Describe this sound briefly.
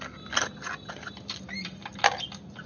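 Plastic chocolate-bar wrapper crinkling and rustling in the hands as it is opened.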